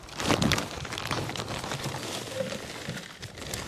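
A plastic bag of garden soil being handled and emptied into a planter basket: crinkling plastic and soil pouring, with a louder burst of rustling about half a second in.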